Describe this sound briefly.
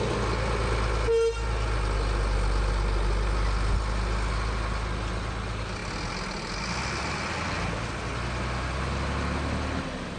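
Heavy diesel dump-truck engines running, a steady low rumble.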